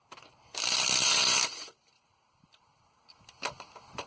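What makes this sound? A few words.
impact wrench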